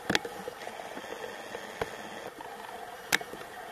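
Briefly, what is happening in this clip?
Underwater pool sound picked up below the surface.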